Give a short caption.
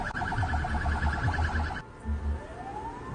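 Emergency siren.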